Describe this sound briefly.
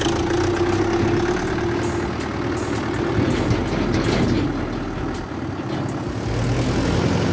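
Mahindra Yuvo tractor's diesel engine running steadily at idle, with a constant hum.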